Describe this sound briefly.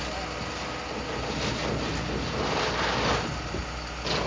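Heavy diesel lorry engine idling steadily, with several loud bursts of hiss over it. Voices can be heard in the background.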